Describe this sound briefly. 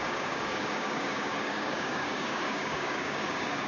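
Tecnam Sierra's Rotax 912 flat-four engine and propeller heard from inside the cockpit, running steadily at takeoff power through the takeoff and climb-out.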